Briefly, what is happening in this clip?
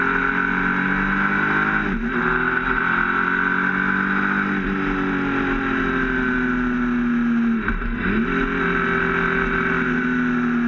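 Triumph Speed Triple RS 1050's inline three-cylinder engine heard from the bike while riding, its note rising and falling with the throttle through the bends. There are two brief dips in the engine note.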